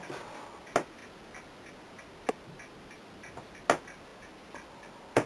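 Regular ticking: faint ticks in a steady rhythm, with a sharper click about every second and a half.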